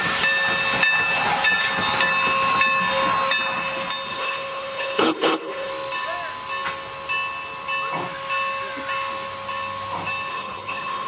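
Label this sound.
steam locomotive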